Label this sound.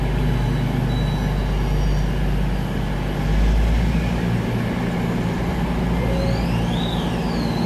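diesel train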